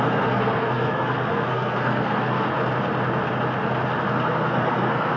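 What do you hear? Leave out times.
Steady engine and road noise of a semi truck cruising on the highway, heard inside the cab.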